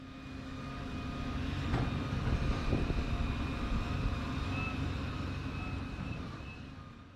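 The diesel engine of a John Deere 350D LC excavator is running with a low rumble and a steady high whine, with a couple of knocks about one and a half and two and a half seconds in. The sound fades in at the start and fades out near the end.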